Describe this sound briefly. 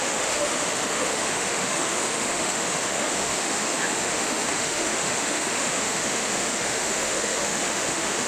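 Stream water rushing over rocks, a steady, unbroken wash.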